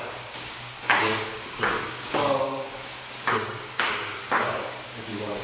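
Hard-soled dress shoes stepping on a wooden floor in the salsa basic rhythm: sharp taps in groups of three with a pause between, marking the 1-2-3, 5-6-7 count. A man's voice counts the beats between the steps.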